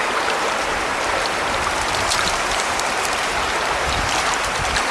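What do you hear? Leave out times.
River water running steadily, with a few short ticks.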